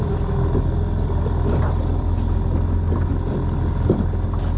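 Mariner 10 hp outboard motor idling with a steady low rumble, with a few light knocks on the boat's hull or gear.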